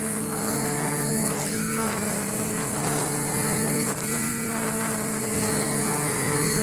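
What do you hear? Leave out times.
Backpack brush cutter's small petrol engine buzzing at cutting speed, its 2.2 mm nylon line whipping through grass.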